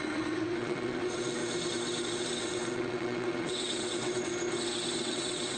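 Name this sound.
metal lathe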